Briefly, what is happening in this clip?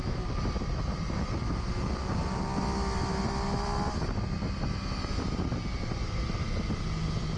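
MV Agusta F3 675's inline three-cylinder engine under way at speed, its pitch rising in several short runs as it accelerates, with heavy wind rush on the microphone.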